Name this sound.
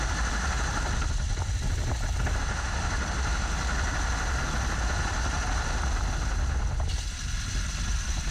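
rotary aircraft engine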